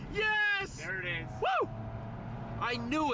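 Voices in a moving car, short bursts of talk or exclamations that are not clear enough to make out, over the steady low drone of the car's engine and road noise in the cabin.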